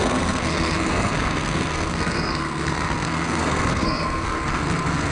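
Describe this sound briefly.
Tricopter's three electric motors and propellers whirring steadily, close to the camera mounted on the frame, with a high whine that wavers in pitch over a low hum; the propellers are unbalanced.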